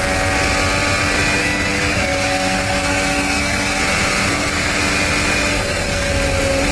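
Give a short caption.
IndyCar's twin-turbo V6 engine heard from the onboard camera, held at a steady high rev at racing speed.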